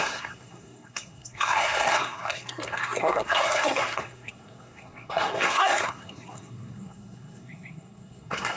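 Shallow muddy water splashing and trickling in several short bursts, from someone wading through the shallows and working in the water with a plastic basin and bare hands. The loudest splash comes about five and a half seconds in.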